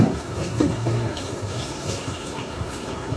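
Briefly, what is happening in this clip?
Kitchen tap running into a stainless steel sink as an oyster is rinsed under the stream, with a few short knocks and clicks of shell and hands.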